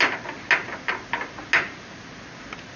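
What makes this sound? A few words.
door lock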